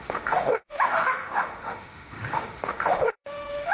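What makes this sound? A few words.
dog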